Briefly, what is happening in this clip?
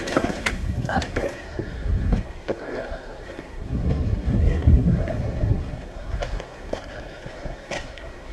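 Footsteps of a person walking over rough, debris-strewn ground.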